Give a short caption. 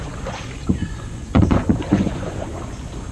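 Kayak paddling: the paddle splashing in the water and knocking against the plastic hull, in a few uneven bursts.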